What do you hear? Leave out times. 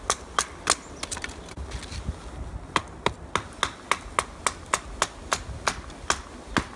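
A wooden baton striking the spine of a fixed-blade knife (JaktKit KNV2) driven into wood to split it.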